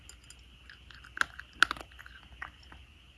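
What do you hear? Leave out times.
Cat eating dry kibble from a plate: a steady run of small crisp crunches.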